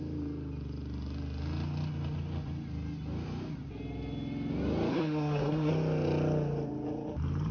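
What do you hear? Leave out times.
Early Ford Bronco's big-cam Blueprint small-block V8 revving hard under throttle as the truck drives on dirt. The engine note climbs and drops several times.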